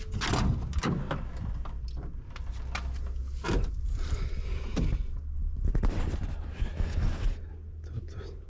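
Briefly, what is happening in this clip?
Footsteps and handling knocks while walking around a truck, over a steady low rumble.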